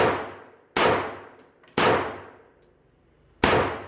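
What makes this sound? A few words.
pistol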